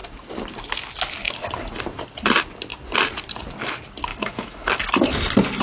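A person chewing and biting into a spicy chicken wing, heard close up: scattered wet clicks and small crunches from the mouth, coming more thickly near the end.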